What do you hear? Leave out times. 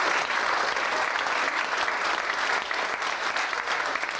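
Congregation applauding.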